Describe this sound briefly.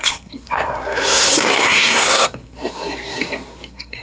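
Close-miked chewing of a toasted sandwich with sausages and shredded cabbage.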